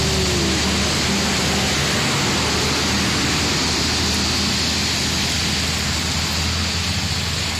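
Heavy rain falling steadily, with vehicle engines running and traffic passing on the wet highway. The sound drops out for a moment near the end.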